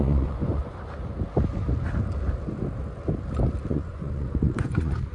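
Strong gusty wind buffeting the microphone of a handlebar camera on a moving bicycle, an uneven low rumble that rises and falls. A few sharp clicks come near the end.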